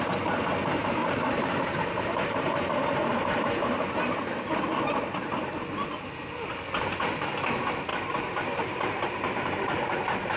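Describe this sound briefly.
Mitsubishi BD2G mini crawler bulldozer moving over dirt: its diesel engine running under a dense, rapid clatter from the steel tracks.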